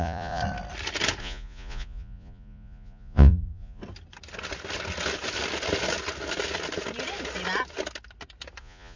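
A single heavy thump just before three and a half seconds in, set among muffled, indistinct talk and noise inside a car.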